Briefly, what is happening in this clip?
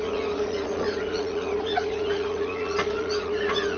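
Rapid, high-pitched chirping and twittering from a small animal, repeated throughout, over a steady low hum.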